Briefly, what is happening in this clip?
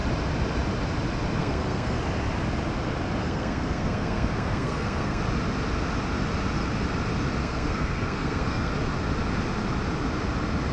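A steady rushing background noise, even in level throughout, with no separate sounds standing out.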